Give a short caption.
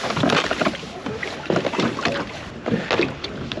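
Irregular knocks and clunks aboard a fishing boat, as gear is handled and people move about on the hull.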